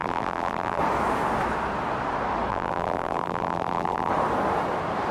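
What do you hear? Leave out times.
Road traffic on a busy causeway.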